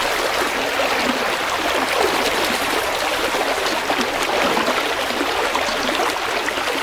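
Rocky mountain stream rushing and splashing over boulders: a steady whitewater rush.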